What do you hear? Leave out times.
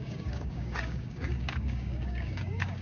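Voices of people talking in the background over a steady low hum, with a few short clicks.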